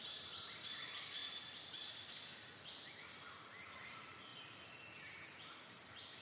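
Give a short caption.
Forest insect chorus: a steady, continuous high-pitched shrilling.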